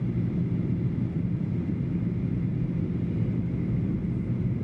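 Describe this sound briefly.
Cabin noise inside a Boeing 737-800 in flight, heard from a rear seat: the steady low drone of the CFM56 jet engines and airflow, with a faint steady whine above it.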